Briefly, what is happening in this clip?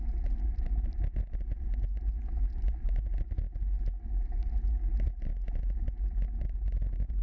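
Steady low rumble of a bicycle riding over snow, heard through a bike-mounted action camera, with wind buffeting the microphone and many small knocks and rattles from bumps in the trail.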